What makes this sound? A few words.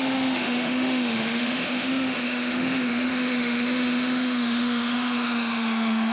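tractor engine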